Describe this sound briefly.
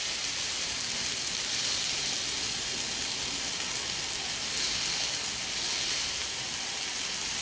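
Steak sizzling on the hot top plate of a PlayStation 3 converted into a grill.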